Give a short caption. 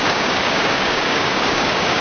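Waterfall rushing in a steady, unbroken wash of falling water.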